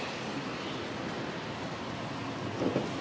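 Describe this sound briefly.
Steady noise of road traffic going by.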